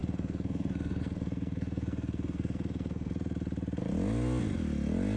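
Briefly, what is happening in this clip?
Dirt bike engine idling steadily.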